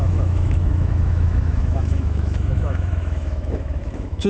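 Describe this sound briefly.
Motorcycle engine running steadily at cruising speed, heard from the rider's seat as a low, even drone.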